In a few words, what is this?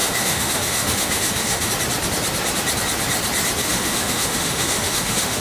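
pencil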